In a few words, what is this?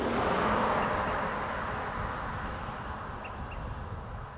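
flycatcher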